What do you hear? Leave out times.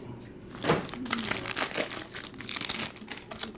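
Plastic wrapping on trading-card packs being torn open and crinkled by hand, in long stretches of dense rustling broken by short pauses.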